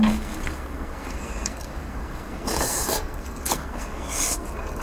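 Close-miked eating noises: chewing, with two short hissing bursts about three and four and a half seconds in, over a steady low hum.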